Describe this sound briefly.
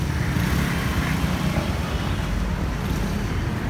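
Street ambience with motor traffic: vehicle engines passing close by over a steady low rumble.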